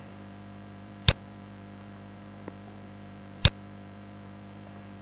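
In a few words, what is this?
computer mouse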